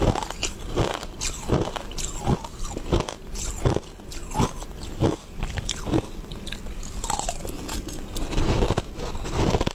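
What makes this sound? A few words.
chewing ice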